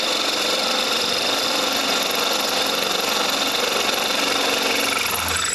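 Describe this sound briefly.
Central Machinery 8-inch 5-speed bench drill press running, its twist bit drilling into a clamped square metal tube: a steady motor hum with a high, steady whine from the cutting.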